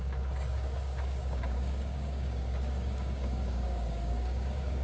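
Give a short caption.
Bulldozer's diesel engine running steadily, its sound mostly deep and low.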